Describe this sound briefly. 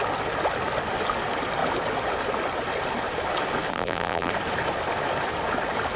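Steady rushing of running water, a stream pouring over a small weir, with no breaks or changes in level.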